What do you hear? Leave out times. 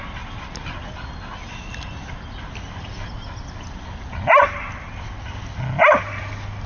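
Dog barking in play while chasing.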